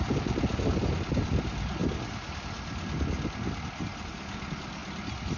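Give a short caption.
Tractor engine running.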